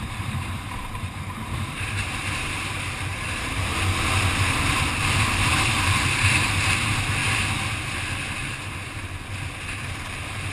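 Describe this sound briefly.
Kawasaki KLR650's single-cylinder four-stroke engine running under way on a dirt road, mixed with wind rushing over the microphone.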